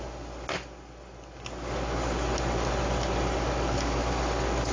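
Hands working a plastic camping lantern apart: a sharp plastic click under a second in, then faint rubbing and a few small ticks over a steady low hum.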